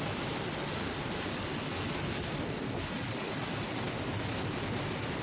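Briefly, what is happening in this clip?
Steady, loud din of a row of automatic spoon and fork flat-polishing machines with robot arms running.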